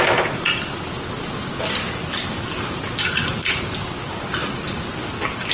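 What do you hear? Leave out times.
Close-miked chewing and biting of sauced chicken wings: scattered wet smacks and lip clicks.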